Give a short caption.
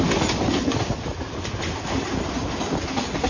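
Mumbai suburban electric local trains running on the line: a steady rumble with wheels clattering over rail joints in many sharp clicks, and a Western Railway local passing close alongside.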